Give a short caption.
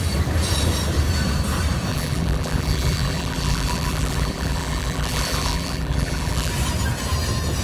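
CSX mixed freight train rolling past: a steady rumble of steel wheels on the rails.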